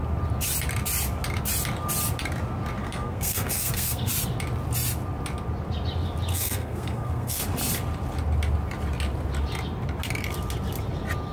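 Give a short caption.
Aerosol spray can of clear satin coat hissing in a long series of short bursts as the final protective clear coat goes onto a spray-painted AR-15.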